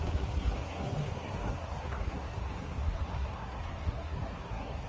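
Sea waves washing over shoreline rocks, a steady rush, with wind rumbling on the microphone.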